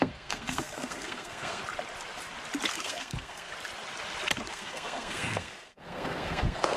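Kayak paddle strokes splashing, with river water rushing over a shallow riffle under the hull. The sound drops out briefly about five and a half seconds in and comes back louder.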